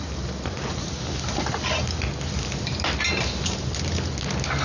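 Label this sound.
kitchenware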